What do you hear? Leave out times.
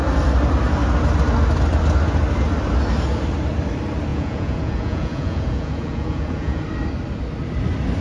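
A diesel freight train comes on and passes, led by GE ES44AC-H (GEVO) locomotives.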